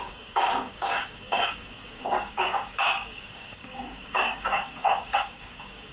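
A cooking utensil scraping and knocking irregularly against a frying pan as vegetables are stirred, over a steady high hiss of frying.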